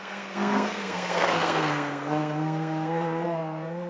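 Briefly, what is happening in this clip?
Subaru Impreza rally cars on a snowy stage driving flat out past the spot, one pass after another. Their turbocharged flat-four engines rev hard, the pitch sweeping up and dropping with gear changes and lifts as each car approaches and goes by.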